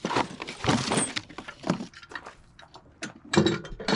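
Cardboard box packaging being handled and pulled out of a box: irregular scrapes and rustles of stiff cardboard, loudest near the end.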